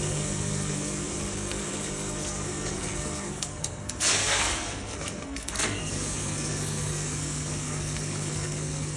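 Double-head granule filling machine running with a steady low hum. About three and a half seconds in, a short hissing rush comes as a dose of granules drops through the chute into a foil pouch, followed by a click about two seconds later.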